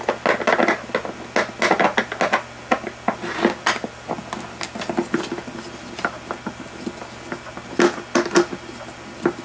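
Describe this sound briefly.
Hard plastic parts of a tub vacuum's motor housing being handled and pulled apart by hand: irregular clicks and knocks of plastic, with short scraping and rubbing sounds.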